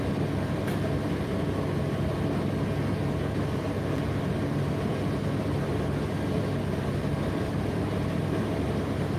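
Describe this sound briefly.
Indesit IDC8T3 condenser tumble dryer running with a steady low hum and whir, with a few faint ticks now and then.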